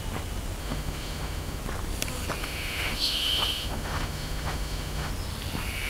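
Ezo spring cicadas (Terpnosia nigricosta) singing. A call phrase starts about two and a half seconds in, rises into a steady high buzz for about a second, and another phrase begins near the end. Faint scattered clicks fall between the phrases.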